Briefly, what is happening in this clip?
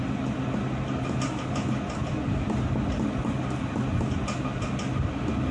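Pen scratching on paper in short, irregular strokes while writing figures, over a steady low hum.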